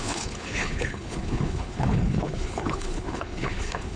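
Plastic knocks and clicks from a 2020 Hyundai Elantra headlight housing and its lens being handled and fitted together, with a heavier thump about two seconds in.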